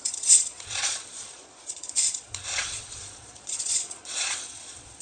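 Steel spoon scooping granulated sugar from a steel bowl and tipping it into a steel jug of cut mango: spoon scraping and clinking on the steel and sugar pattering in, several spoonfuls about a second apart.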